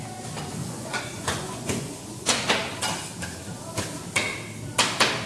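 Cooking clatter: irregular sharp knocks of metal kitchen utensils against pans or a grill, about a dozen, the loudest coming in pairs about halfway through and near the end, over steady background noise.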